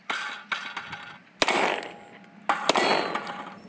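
Rifle or pistol shots fired at steel range targets, about five in all, each hit followed by the metallic ring of the struck steel plate dying away.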